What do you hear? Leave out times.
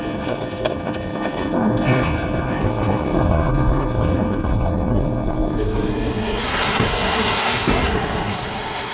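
Crash-test impact soundtrack for a rear barrier crash.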